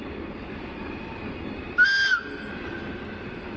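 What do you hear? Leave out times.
A single short, high-pitched toot from the horn of an LDE2100 (060-DA) diesel-electric locomotive.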